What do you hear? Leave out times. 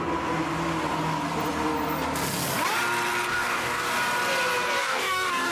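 Race car engine at high revs.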